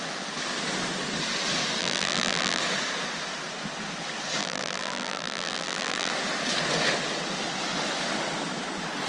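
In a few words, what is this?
lake waves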